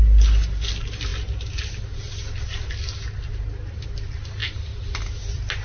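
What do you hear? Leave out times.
Soft squishing and crinkling of a plastic piping bag pressed and smeared through thick white paste in a glass dish.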